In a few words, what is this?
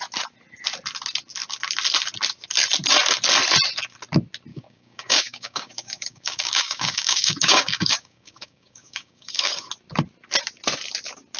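card pack wrapper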